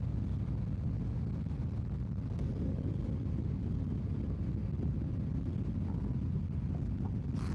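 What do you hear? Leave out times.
Wind buffeting the microphone of a moving motorcycle, with the engine and road noise underneath as a steady low rush.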